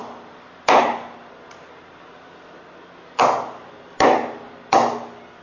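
An old leather cricket ball bounced repeatedly off the face of a GSI Kashmir willow hard-tennis bat: six sharp wooden knocks, each with a short ringing decay, with a pause of about two seconds after the second. The knocks are tapping to show how lively the blade is; the ball flies well off it.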